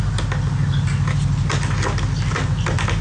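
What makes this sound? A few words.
cat scratching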